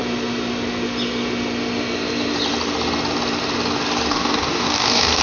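Kingsew industrial overlock machine (serger) sewing a side seam in stretch fabric: the motor hums steadily, and the stitching gets louder and more hissy about five seconds in as the machine runs up to speed.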